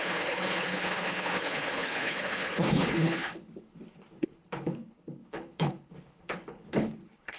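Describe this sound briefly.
Cordless drill running in several bursts.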